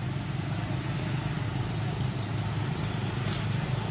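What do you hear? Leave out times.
Steady outdoor ambience: an even high-pitched drone over a low, constant rumble like distant road traffic, with no distinct events.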